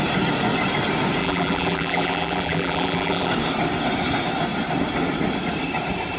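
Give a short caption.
Hunslet Austerity 0-6-0 saddle-tank steam locomotive running light past at a walking pace.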